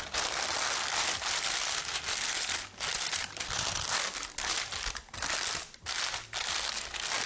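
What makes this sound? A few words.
parchment paper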